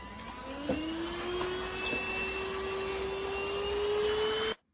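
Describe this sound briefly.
Cordless stick vacuum cleaner: a low rumble with a few scattered clicks.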